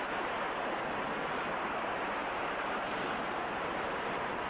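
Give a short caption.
A steady, even rushing noise of wind and water that holds the same level throughout, with no rise and fall of breaking waves.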